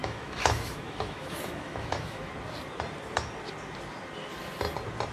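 A hand sweeping chopped fenugreek leaves off a plastic cutting board into a steel mixing bowl: soft rubbing and scraping with scattered light taps.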